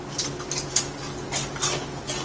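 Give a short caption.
Eating sounds: a scatter of sharp, irregular clicks and crunches from chewing fried chicken gizzards and picking them up with chopsticks off plates, over a steady low hum.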